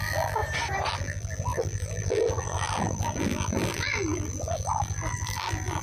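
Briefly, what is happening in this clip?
Farmyard poultry calling: a scatter of short, irregular clucks and squawks with a few sharper calls, over a steady low hum.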